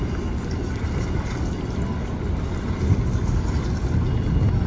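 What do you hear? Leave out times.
Twin MerCruiser 6.2 V8 inboards of a Cruisers 340 Express running at slow harbour speed, a steady low rumble.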